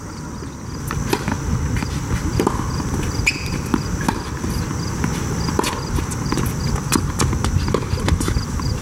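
Tennis rally on a hard court: a string of sharp knocks from rackets striking the ball and the ball bouncing, roughly one a second, starting about a second in.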